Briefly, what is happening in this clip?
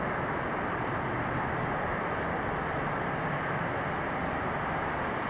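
Steady rush of a waterfall pouring into a hot-spring pool.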